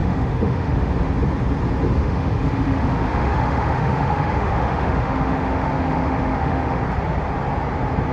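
Toei 6500 series subway train heard from inside the car, running at speed through a tunnel: a steady loud rumble of wheels on rail with a steady hum underneath. From about three seconds in, a higher rushing band of rail noise swells up.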